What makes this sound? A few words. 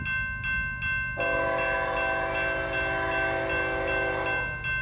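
train horn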